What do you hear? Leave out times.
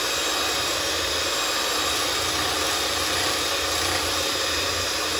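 Hamilton Beach electric hand mixer running steadily, its beaters whipping a chocolate pudding mixture until it thickens like whipped cream.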